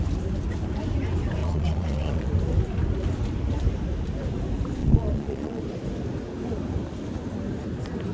Soundscapes > Urban
Cars Recorded on August 31st at the RoosRoast cafe on Rosewood St, Ann Arbor, MI. Recorded on iPhone 13 mini. Dog leashes audible at various points.
cafe, conversation, dogs